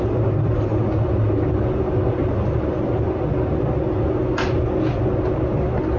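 Steady low rumble and hum of room background noise, with a sharp click about four and a half seconds in.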